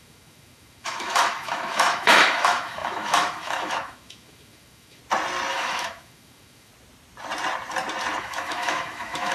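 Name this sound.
cat toy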